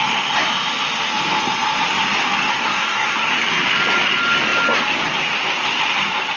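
Battery-powered toy trains running on plastic track: a steady motor whir and wheel rattle that cuts off abruptly near the end.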